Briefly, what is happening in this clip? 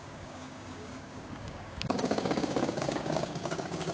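Class 317 electric multiple unit running past along the platform: a steady lower rumble.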